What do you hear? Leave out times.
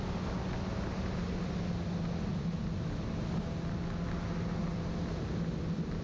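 Motorcycle engine running while the bike slows down.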